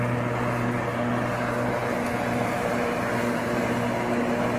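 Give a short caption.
24-volt electric motors of a homemade remote-controlled robot lawn mower running as it mows grass, giving a steady, even hum.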